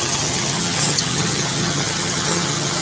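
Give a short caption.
Steady low hum and hiss of room noise, like an air conditioner or fan running.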